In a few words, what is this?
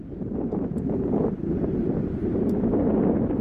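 wind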